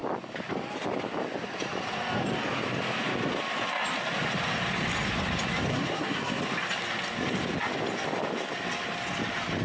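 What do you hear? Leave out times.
Case Puma tractor's diesel engine working steadily under load while pulling a reversible plough through soil.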